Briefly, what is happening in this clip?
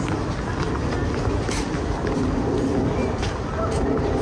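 Indistinct voices of people talking close by, with footsteps on a paved path and a steady low background noise.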